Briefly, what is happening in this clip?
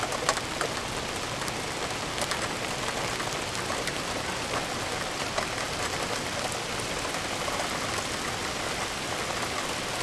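A steady rain-sounds track.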